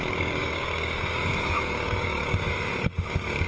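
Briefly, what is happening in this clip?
Racing kart engine heard from on board, running hard at speed, its pitch dipping and climbing again several times as the driver lifts off for corners and gets back on the throttle.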